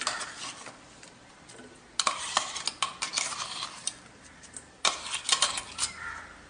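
Stainless steel mixie jar and steel bowl clinking and scraping as ground masala paste is tapped and scraped out, in four short bursts of clatter with quiet gaps between.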